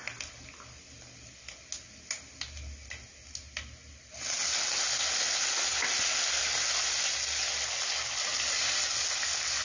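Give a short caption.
Whole spices crackling in hot oil in a nonstick kadai, with sharp taps of a spatula stirring them.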